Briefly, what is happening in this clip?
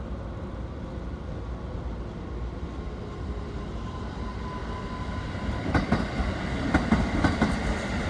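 Keikyu 1000 series stainless-steel four-car electric train running past, its wheels clacking over rail joints.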